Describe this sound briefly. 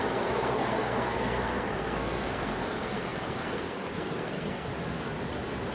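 Steady rushing wind noise on the microphone, with low buffeting rumble.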